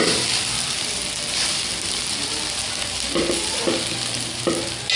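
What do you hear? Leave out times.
Metal spoon scraping and knocking against a large pan as fried rice is stirred and tossed, working soy sauce through it, over a steady sizzle. The knocks come irregularly.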